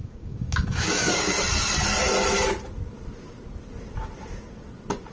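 LEGO Mindstorms EV3 driving-base robot's two large motors driving the wheels: a whirring gear whine for about two seconds that cuts off suddenly as the robot stops, its color sensor having seen red. A click just before the motors start, and a light tap near the end.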